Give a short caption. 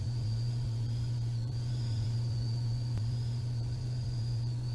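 Mooney Ovation 3's six-cylinder Continental IO-550 engine and propeller running at a steady power setting, heard from inside the cockpit as an even low drone with a thin, steady high whine above it.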